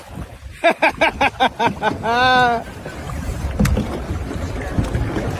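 A person laughing in a quick run of about seven short pulses, followed by a brief drawn-out vocal exclamation; after that, only low wind and water noise.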